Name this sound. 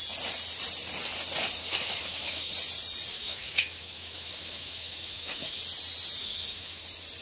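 insects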